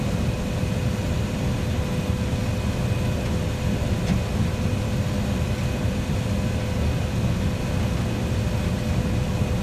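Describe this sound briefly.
Combine harvester harvesting corn, heard from inside the cab: a steady engine and machinery rumble with a constant whine over it.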